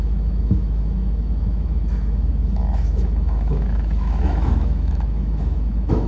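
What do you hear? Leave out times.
Handling noises over a steady low hum.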